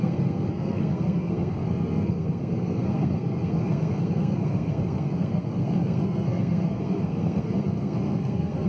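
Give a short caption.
Cabin noise inside an Embraer 190 airliner in flight: the steady sound of its CF34 turbofan engines and the airflow past the fuselage, even in level, with faint steady engine tones above it.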